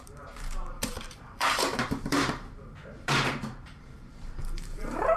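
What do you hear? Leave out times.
Foil trading-card pack wrappers crinkling and being torn open by hand.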